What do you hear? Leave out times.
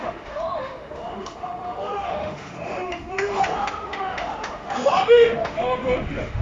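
Several voices shouting and calling out at a distance across a football ground, overlapping.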